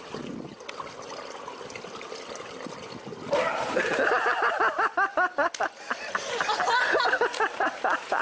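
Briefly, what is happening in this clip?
Steady trickle of swimming-pool water.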